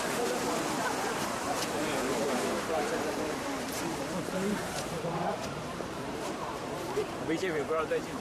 Paris, the Louvre, waiting queue
Passing the queue which lines up for the ticket counter for the museums of the Louvre, there appears a wide range of different languages amidst the waiting tongues. Language learning means, at first, listening. Lost efforts, if you try here, but a bewildering phonetic scene.